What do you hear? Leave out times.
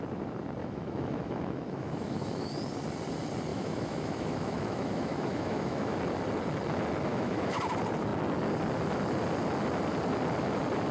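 Ford Sierra RS Cosworth race car's turbocharged four-cylinder engine at full throttle, heard from inside the stripped cabin, revving up through the gears with a sharp break at each upshift and a couple of brief lifts. Wind and road noise run under it.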